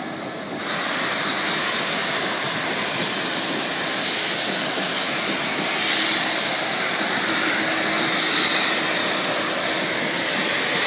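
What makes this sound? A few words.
steam locomotive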